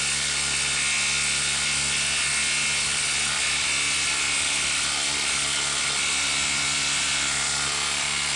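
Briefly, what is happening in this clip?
Milwaukee M12 Fuel brushless impact driver on speed 3, hammering steadily without a break as it drives a 4-inch lag screw into a wooden stump through an impact socket and adapter.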